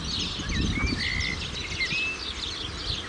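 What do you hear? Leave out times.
Outdoor ambience of small birds chirping and trilling steadily.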